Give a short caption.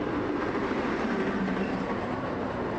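Highway traffic passing close by: cars, vans and trucks going by one after another, each engine and tyre noise swelling and fading.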